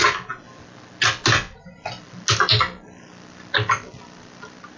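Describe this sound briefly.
Computer keyboard typing in short, irregular bursts of keystrokes with brief pauses between them.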